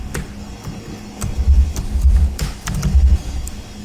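Typing on a computer keyboard: irregular keystroke clicks, with a few dull low thuds in the middle.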